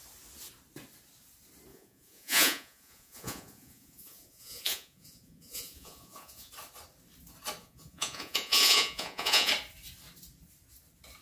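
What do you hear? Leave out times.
Steel parts clinking and clanking as a lower control arm is fitted into an axle bracket. The sound comes in three bursts of rapid metallic clatter, with single knocks and quiet pauses between them.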